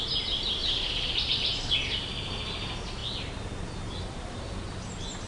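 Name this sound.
songbird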